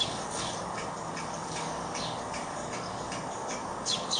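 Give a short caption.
Sparrows chirping in a steady run of short, sharp chirps, with a few louder ones, over a faint steady hiss of background noise.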